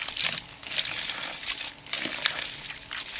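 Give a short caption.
Well water pouring from a hose end and splashing as a person washes his face in it with his hands, with a couple of brief breaks in the splashing.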